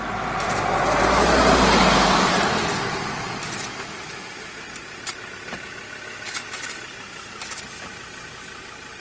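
An engine passing by: its sound swells to its loudest about one and a half seconds in and then fades away, leaving a steady low background with a few faint clicks.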